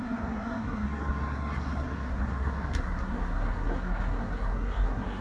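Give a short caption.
A steady low motor hum with a constant tone under it, and a few faint chirps above it.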